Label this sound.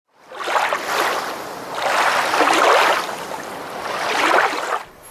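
waves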